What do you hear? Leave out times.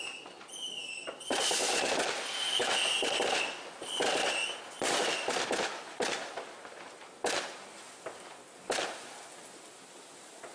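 New Year's Eve consumer fireworks.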